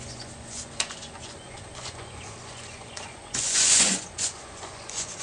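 A cardboard mixed media bird being picked up and handled on a paper-covered desk: scattered light taps and clicks, and a louder rustling scrape of card on paper about three and a half seconds in.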